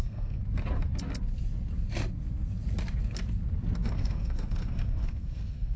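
A car's low engine and road rumble heard inside the cabin as it turns slowly into a car park and comes to a stop, with scattered light clicks and knocks.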